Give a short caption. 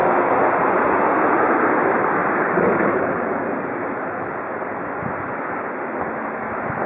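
Wind blowing on the microphone.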